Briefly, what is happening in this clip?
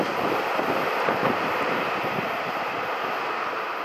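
Freight train of tank wagons hauled by an electric locomotive passing close by, its wheels rumbling and clattering on the rails.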